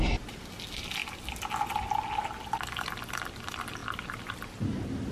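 Water poured in a thin stream into a ceramic mug over an herbal tea bag, trickling and splashing as the mug fills.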